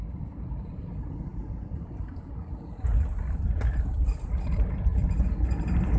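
Airbus A320-family airliner landing, heard from inside the cabin: a steady low rumble on final approach, then touchdown about three seconds in, after which the noise jumps louder into the rumble and rattle of the wheels rolling down the runway.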